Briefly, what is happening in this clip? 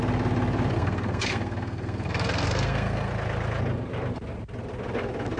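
Tractor diesel engine idling steadily, a fast even low chugging.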